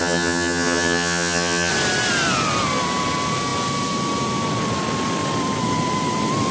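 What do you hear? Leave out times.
Motor and propeller whine of a small remote-controlled aircraft, heard from its onboard camera.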